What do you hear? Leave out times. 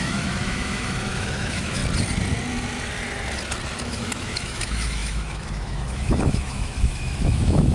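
Small electric motors of a stripped-down toy RC car running as it drives itself over grass.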